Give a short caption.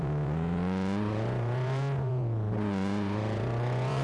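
Subaru Impreza STI's turbocharged boxer four heard through an A.R.T. titanium exhaust, from right beside the tailpipes while driving.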